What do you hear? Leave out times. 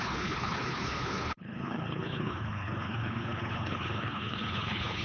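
Heavy diesel coal-hauling trucks running on a haul road: first a tractor unit pulling a side-dump trailer, its engine running steadily.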